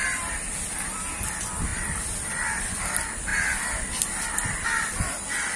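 Crows cawing over and over, roughly two harsh caws a second, in a steady run.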